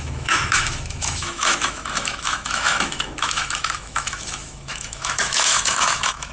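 Hard plastic toy train cars clicking and clattering as they are handled, joined together and set onto plastic track, with a denser run of clicks about two thirds of the way through.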